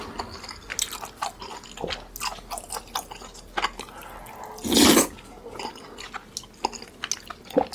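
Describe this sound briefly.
Close-miked eating: wet, sticky chewing of tteokbokki rice cakes in sauce and bites into crunchy fried food, heard as many short clicks, smacks and crunches.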